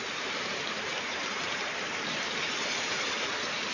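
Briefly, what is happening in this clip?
Soaked dried squid frying in hot oil in a wok: a steady sizzle and spatter, with a few sharp pops along the way.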